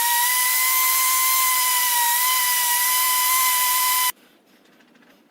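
Random orbital sander running on wood with a steady high-pitched whine over a hiss. It cuts off abruptly about four seconds in, leaving near silence with a few faint ticks.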